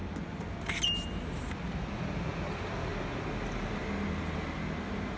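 Steady low rumble of a train station hall's background noise, with one short sharp click and a brief high beep about half a second in.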